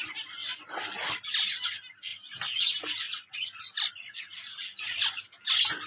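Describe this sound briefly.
A colony of caged finches, zebra finches among them, calling together: a busy, overlapping run of short high chirps and squawks that never stops.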